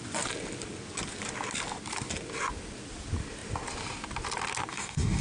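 Light scattered clicks and rustles of handling, then a low rumbling noise of wind on the microphone that starts suddenly about five seconds in.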